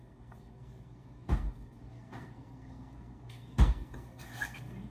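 Knife cutting through a salmon fillet and knocking on the cutting board: two dull thuds about two seconds apart, with a lighter tap between them, over a low steady hum.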